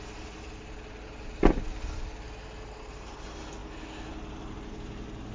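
A vehicle engine idling steadily, with a single thump about one and a half seconds in.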